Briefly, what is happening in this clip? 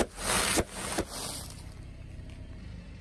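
Car tyre crushing bags of crunchy snacks.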